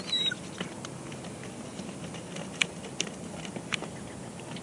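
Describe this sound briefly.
Bald eagle calls.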